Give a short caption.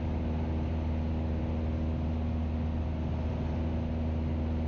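A Cessna 172RG's 180 hp four-cylinder piston engine and propeller droning steadily in flight, with a constant rush of airflow over the externally mounted camera.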